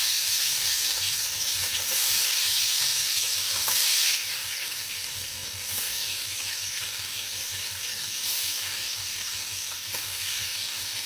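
Large pieces of katla fish frying in hot mustard oil in a kadai: a loud, steady sizzle that eases a little about four and a half seconds in.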